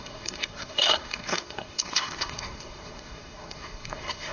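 Light clicks, taps and crinkles of hand food preparation: a knife and a paper seasoning packet handled on a wooden chopping board, then a stainless steel bowl, with one sharp knock about a second in.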